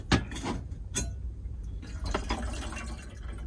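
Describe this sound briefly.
Cups and cookware being handled at a camp table: scattered clinks and knocks over a low rumble.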